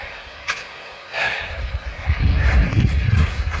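A hiker breathing hard on a steep climb, with low rumbling buffeting on the microphone through the second half.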